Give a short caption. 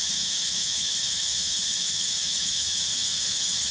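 Steady, loud, high-pitched hiss that does not change, with a faint low rumble beneath it.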